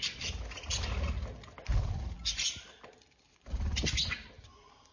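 Budgerigars chirping in short, repeated high bursts, with a low rumble twice underneath.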